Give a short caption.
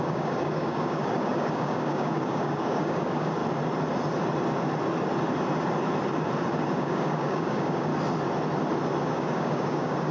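Steady airliner cabin noise at cruising altitude: the even rush of the engines and the airflow around the fuselage, heard from inside the cabin, unchanging in level.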